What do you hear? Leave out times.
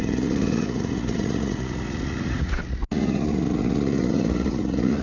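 Yamaha YZ250 two-stroke dirt bike engine revving up and down again and again as it is ridden hard around a motocross track, heard close up from the rider's position.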